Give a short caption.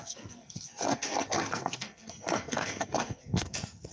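Cardboard box and loose plastic wrapping being handled as a white earbuds box is turned over and its lid pulled off: irregular crinkling, rustling and tapping, with short pauses.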